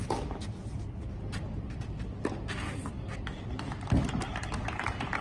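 Tennis rally: sharp racket-on-ball hits roughly every two seconds, the loudest about three and a half seconds in, over a steady low background hum.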